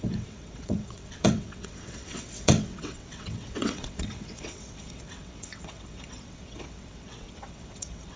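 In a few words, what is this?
clicks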